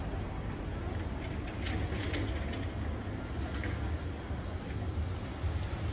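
Busy city street ambience: a steady low rumble of traffic and crowd noise, with a few faint clicks.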